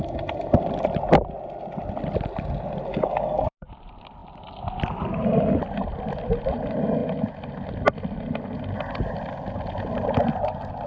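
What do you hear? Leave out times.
Underwater sound picked up by a snorkeler's camera held under the water: a muffled, steady gurgling water noise with scattered clicks.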